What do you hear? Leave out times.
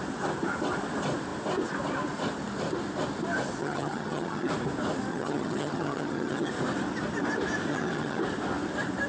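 Steam train pulling slowly out behind a GWR pannier tank engine.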